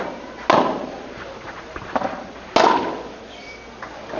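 Padel ball being struck hard by padel rackets during a rally: three loud, sharp pops with a brief ringing tail, at the very start, about 0.5 s in and near 2.8 s, with a fainter hit between the last two.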